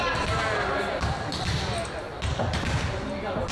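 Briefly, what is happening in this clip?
A volleyball bounced repeatedly on a hardwood gym floor by a server getting ready to serve, the bounces coming irregularly and ringing slightly in the hall.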